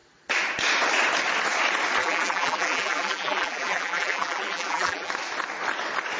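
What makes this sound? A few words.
applause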